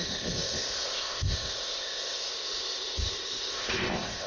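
Electric dog grooming clippers running with a steady buzz. A sharp low thump about a second in, a smaller one later, and a few short knocks near the end.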